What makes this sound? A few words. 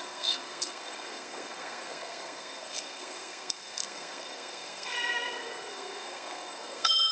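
bell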